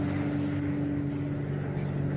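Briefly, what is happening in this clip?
A steady mechanical drone with several held tones over a light hiss, slowly growing louder.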